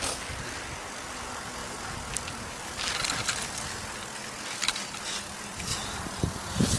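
Wind rumbling on a handheld phone microphone with handling noise as the phone is carried, and a few heavier thumps near the end.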